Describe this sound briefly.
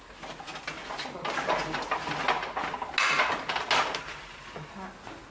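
Bamboo dish rack knocking and creaking as it is lifted and shifted, with the plates and metal tray on it clattering.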